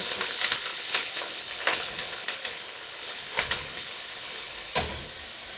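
Ground chicken frying in hot oil in a pan, a steady sizzle with crackles that are thick at first and thin out, and a few sharper pops.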